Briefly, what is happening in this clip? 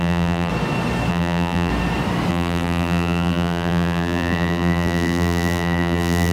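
Electric multiple-unit commuter train pulling away and accelerating past.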